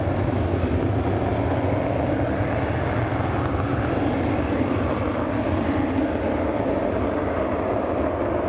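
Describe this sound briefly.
Boeing 737-200's Pratt & Whitney JT8D low-bypass turbofans at take-off thrust during the take-off roll on a wet runway.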